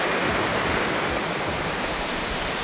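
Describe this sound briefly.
White water rushing over a rocky stepped waterfall, heard from right in the flow: a loud, steady rush with no breaks.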